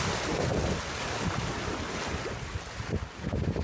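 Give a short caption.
Wind blowing on the microphone over the rush and splash of choppy sea water beside a moving sailboat.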